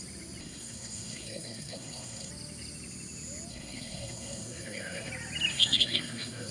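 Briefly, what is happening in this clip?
Sooty-headed bulbuls calling.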